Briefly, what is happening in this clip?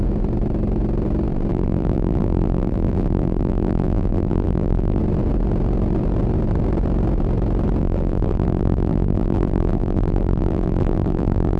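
2003 Harley-Davidson Heritage's air-cooled V-twin engine running at a steady cruising speed on the highway, with wind and road noise over it. The engine note holds the same pitch throughout, with no shifting or revving.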